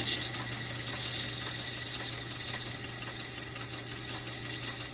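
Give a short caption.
Metal lathe running with a steady motor hum as a cutting tool turns a metal workpiece.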